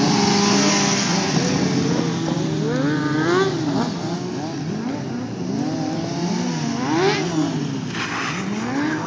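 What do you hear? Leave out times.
Sport motorcycle engines revving up and dropping back again and again, several bikes at once.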